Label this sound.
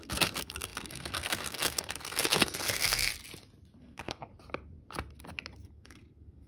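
candy wrapper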